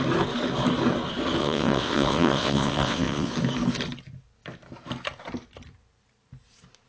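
Swordfish IKON electric pencil sharpener running for about four seconds as a coloured pencil is sharpened in it, followed by a few light clicks and taps as the pencil is handled.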